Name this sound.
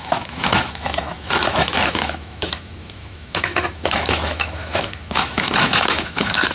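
packaging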